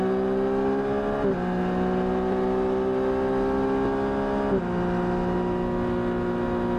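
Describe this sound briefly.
2021 Yamaha MT-09's inline three-cylinder engine through its stock exhaust, pulling away from low revs and accelerating up through the gears. The engine note climbs.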